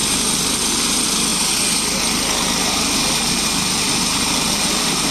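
Airbus helicopter running on the ground with its main rotor turning: steady turbine and rotor noise with a thin, high whine over it.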